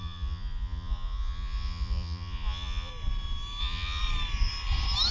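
Electric radio-controlled model plane's motor and propeller whining steadily, rising in pitch near the end as the plane comes in low. Wind rumble on the microphone runs underneath.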